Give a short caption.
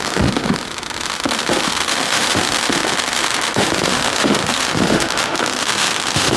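Many fireworks going off at once.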